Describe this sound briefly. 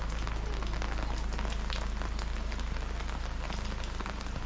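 Heavy rain falling, a dense steady hiss with many sharp individual drop hits, over a steady low rumble.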